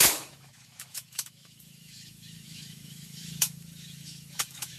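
A single sharp rifle shot from a CBC 8117 bolt-action rifle chambered in .17 HMR, about a quarter second in, followed by a few faint clicks.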